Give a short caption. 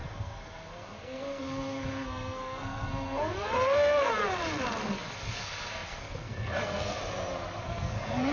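Radio-controlled speedboat's Castle Creations 2028 780 kV brushless electric motor and 70 mm propeller whining as the boat runs across the water.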